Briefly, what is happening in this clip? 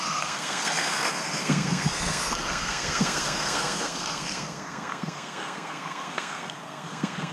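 Several electric 4wd radio-controlled buggies racing on a dirt track.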